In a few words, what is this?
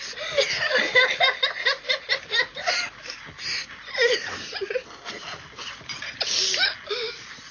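laughter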